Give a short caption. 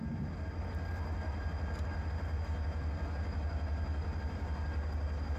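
Diesel locomotive engine running steadily as the locomotive rolls slowly over the tracks, with a couple of sharp clicks.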